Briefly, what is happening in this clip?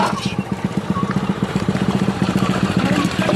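A small engine running steadily nearby with a fast, even throb.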